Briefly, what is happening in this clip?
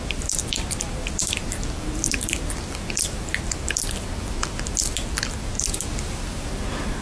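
Close-miked ASMR mouth sounds.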